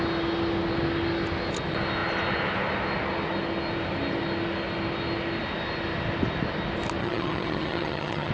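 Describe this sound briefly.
Jet airliner engines running.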